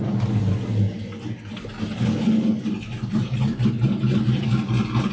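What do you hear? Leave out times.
A vehicle engine running, its level swelling and dipping.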